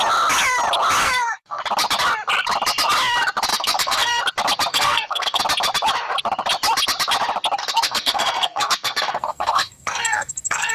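White-breasted waterhens and crakes calling loudly and continuously, with harsh, rapidly repeated croaking and chattering notes, played as a bird-lure recording. The calling breaks off for an instant about one and a half seconds in, and a thin steady high whistle-like tone comes in near the end.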